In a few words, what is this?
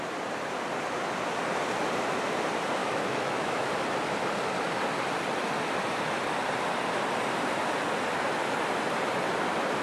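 river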